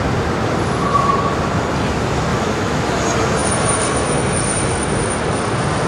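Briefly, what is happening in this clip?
Steady road traffic noise: a continuous, even rumble and hiss of passing vehicles.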